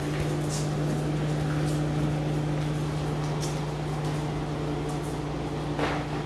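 Steady low background hum, with a few faint clicks and scrapes from puppies playing on a tile floor, the clearest near the end.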